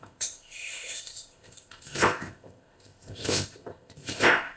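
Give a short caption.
Chef's knife cutting vegetables on an end-grain wooden cutting board: a series of separate, unevenly spaced knocks as the blade goes through celeriac and strikes the board, with softer scraping of peeling and trimming in between.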